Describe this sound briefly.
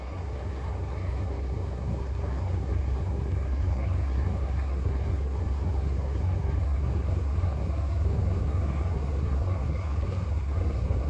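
Volvo B7TL bus's six-cylinder diesel engine working hard under load, heard from inside the moving bus with a heavy low rumble.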